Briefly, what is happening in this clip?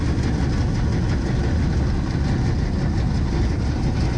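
Tractor-mounted wheat combine harvester, a tractor whose drive runs the threshing machine, running loudly and steadily while threshing, with threshed wheat pouring from its outlet.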